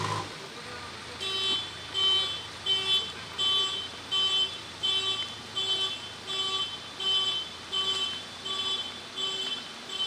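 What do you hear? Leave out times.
Backhoe loader's diesel engine working, its pitch stepping up and down as it is revved.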